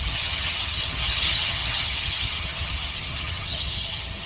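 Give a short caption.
Mountain bike rolling along a gravel trail: wind buffeting the microphone with a heavy low rumble, over a hiss of tyres on gravel and rattle from the bike.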